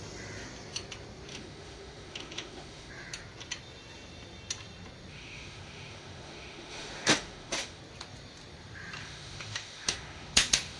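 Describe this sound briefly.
Sharp metallic clicks and clinks, irregularly spaced, from a torque wrench and socket tightening the connecting-rod cap bolts of a Fiat 1.3 Multijet diesel engine.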